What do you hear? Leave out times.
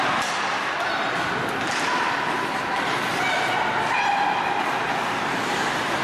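Voices shouting over the noisy din of an ice hockey game in a rink.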